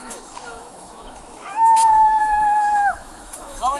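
A person's high-pitched cry of pain, one held note lasting about a second and a half, dipping at the end, as a taser probe is pulled out of them, heard on police body-camera audio.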